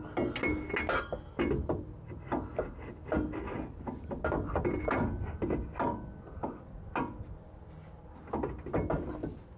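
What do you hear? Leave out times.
Irregular metallic clinks and knocks as a rear CV drive shaft is manoeuvred into place.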